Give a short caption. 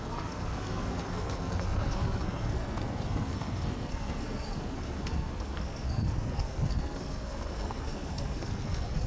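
Homemade cargo-bike camper riding over wet brick paving, its welded frame and load rattling and clattering over the bricks, with tyre noise.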